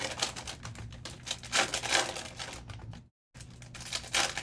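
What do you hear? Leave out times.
Foil wrappers of Panini Optic football trading card packs being torn open and crinkled by hand.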